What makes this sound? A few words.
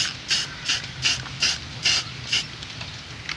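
spray can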